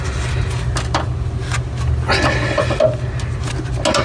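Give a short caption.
Wrench clicking and clanking against stubborn brass fittings as they are worked loose: several short, sharp metallic clicks at irregular intervals, over a steady low hum.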